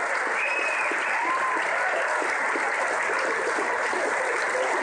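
A crowd applauding steadily, many hands clapping without a break.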